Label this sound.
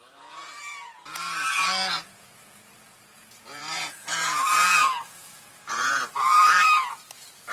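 swan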